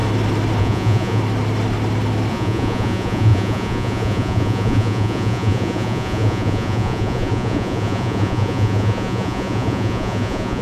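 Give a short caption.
Allis-Chalmers 7095 tractor's diesel engine running steadily under load while pulling a forage chopper through hay, heard close to the exhaust stack as an even, unchanging low drone.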